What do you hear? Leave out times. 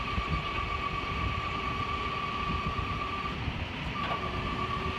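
Heavy fire-truck diesel engines running at idle, a steady low rumble.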